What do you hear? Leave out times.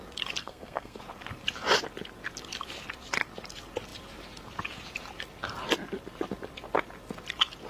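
Close-miked eating sounds: irregular biting, chewing and wet smacking of sauce-glazed food, with sharper crunchy bites now and then.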